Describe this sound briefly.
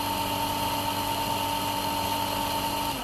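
Small liquid-circulation pump running with a steady whine and hum, stirring the tank water into fine bubbles.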